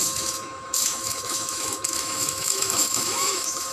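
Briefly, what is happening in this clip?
Stick (arc) welding on a steel gate frame: the electrode crackles and sizzles in three runs.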